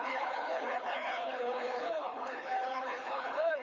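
Crowd of many men's voices chanting and calling out over one another, continuous, with some voices holding steady notes.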